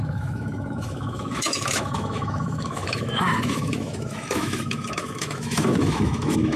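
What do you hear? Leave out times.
Small engine of an outrigger fishing boat running steadily.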